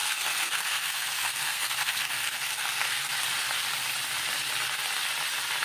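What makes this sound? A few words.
frying food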